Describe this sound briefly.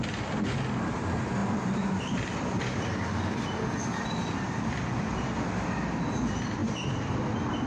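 Hong Kong double-decker tram running along its street track, heard from inside the upper deck: a steady rumble and rattle of the car body and wheels on the rails.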